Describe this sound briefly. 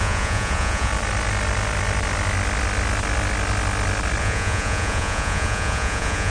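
Steady, loud, deep rumble of vibration inside the Orion crew module's cabin while the rocket is still thrusting during ascent, with a constant hum of steady tones on top.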